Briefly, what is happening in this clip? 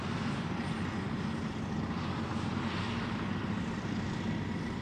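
Heavy earthmoving machines at work: the diesel engines of a crawler dozer and Cat 637 twin-engine scrapers running steadily under load.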